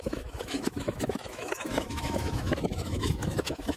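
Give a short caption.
Paperback manga volumes being slid and knocked into place on a shelf: a rapid, continuous run of taps, clacks and scraping.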